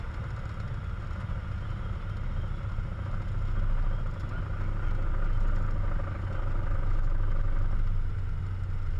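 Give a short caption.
Cessna U206G Stationair's six-cylinder engine and propeller droning steadily inside the cockpit.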